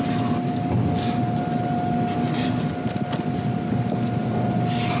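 Felt-tip marker scratching across construction paper in short strokes as it traces around the base of a cardboard tube, with a single light knock about a second in. A steady faint hum runs underneath.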